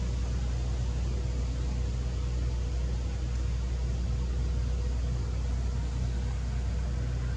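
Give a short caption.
Steady low rumble with an even hiss and a faint constant hum, the same throughout, of the kind made by distant road traffic or a running engine.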